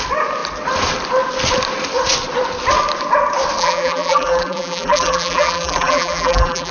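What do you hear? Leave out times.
Slovak hounds barking and yelping in a steady, unbroken chorus, with many sharp yips throughout.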